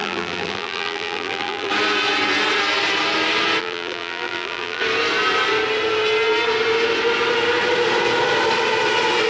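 A pack of 600cc micro-sprint race cars running at high revs around a dirt oval: several high-pitched motorcycle-engine notes overlap, their pitch rising and falling as the cars lift and accelerate through the turns.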